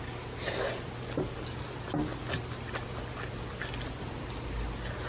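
A metal spoon clicking lightly against a ceramic bowl a few times, the sharpest click a little over one and a half seconds in, with soft chewing between.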